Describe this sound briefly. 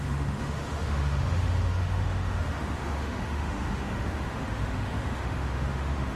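Steady low rumble of road traffic, its level rising and falling slightly as vehicles pass.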